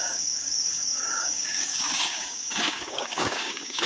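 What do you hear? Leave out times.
Steady, shrill chorus of insects in forest undergrowth.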